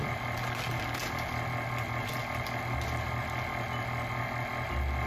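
Electric stand mixer running steadily with its paddle attachment, stirring dry flour mixture in a stainless steel bowl; the motor gives an even hum and whine. A couple of brief clicks sound over it.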